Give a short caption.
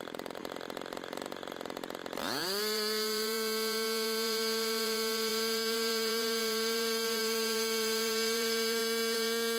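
Super Tigre G40 two-stroke glow engine running at full throttle with a steady high-pitched whine at about 13,500 rpm.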